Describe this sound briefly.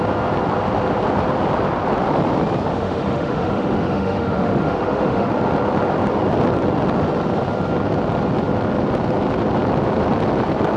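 Formula 1 tunnel-hull racing powerboat's outboard engine running at high speed, heard onboard over a loud rush of wind and water spray.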